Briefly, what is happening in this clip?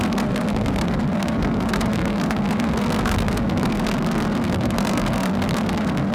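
Steady rush of wind and tyre noise on a bicycle-mounted action camera's microphone while riding a road bike at speed: loud and unbroken, with a low drone under it.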